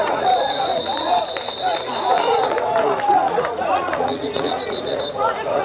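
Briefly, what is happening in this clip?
Many voices talking and calling out at once from football players and coaches on the sideline, none of it clear speech.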